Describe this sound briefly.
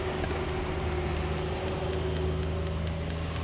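Cat 304 mini excavator's diesel engine running steadily as it digs a trench.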